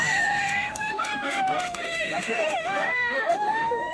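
A small group of adults cheering, whooping and laughing at once, several voices overlapping, with a few sharp taps in the first half.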